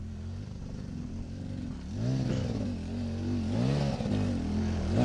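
Dirt bike engine running at low revs, then revving up and down in about three throttle bursts from some two seconds in, getting louder as it rides along the trail.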